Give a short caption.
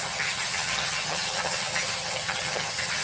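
Chicken wings deep-frying in hot oil in a wok: a steady sizzle with fine crackles and pops.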